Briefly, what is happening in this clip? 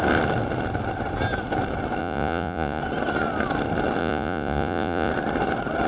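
GCI wooden roller coaster train running at speed along its wooden track: a loud, continuous rumble and rattle.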